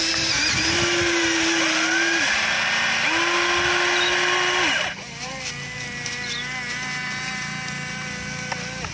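Small electric motors of a Huina radio-controlled toy excavator whining as the arm and upper body move, in a series of runs of one to four seconds, each rising in pitch as it starts and dropping as it stops. Through the middle stretch a higher, quieter whine runs on its own for about four seconds.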